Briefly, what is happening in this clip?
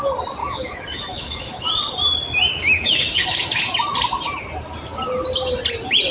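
A chorus of many songbirds, with dense overlapping chirps and short whistles, some higher and some lower notes.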